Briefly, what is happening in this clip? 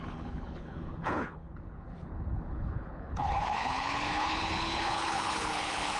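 Corded circular saw ripping lengthwise along a pine board, its motor whining under load.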